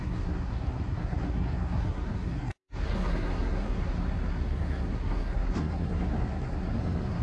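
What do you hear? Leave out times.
Fishing boat's engine running steadily at low speed while a longline is paid out.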